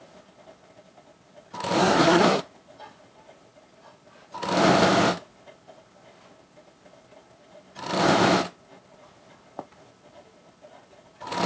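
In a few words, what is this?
sewing machine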